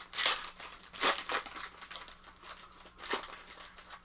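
Plastic sports-card pack wrappers crinkling as they are handled, in several short rustles, the loudest about half a second in.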